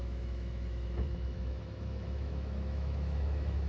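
Case wheel loader's diesel engine running as the loader drives forward, working a little harder and louder in the second half, with a single clank about a second in.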